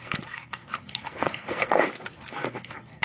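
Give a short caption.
A dog eating soft egg and boiled rice from a bowl.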